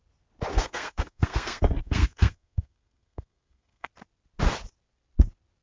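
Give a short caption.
Scratchy rubbing and clicking handling noises in short irregular bursts.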